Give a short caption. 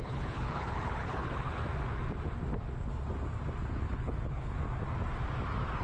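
Wind rumble on a bike-mounted camera's microphone.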